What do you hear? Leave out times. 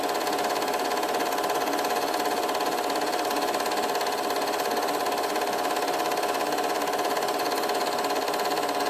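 Steady mechanical hum and hiss with a few constant whining tones: the running noise of a film projector playing silent 8mm home-movie film.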